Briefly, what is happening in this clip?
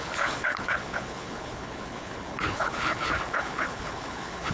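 Dog chewing and tugging a knotted rope toy close to the microphone.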